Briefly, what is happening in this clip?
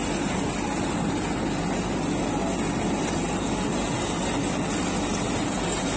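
Diesel road roller running steadily over a bed of loose broken-stone road base. It grows gradually louder as the camera draws close.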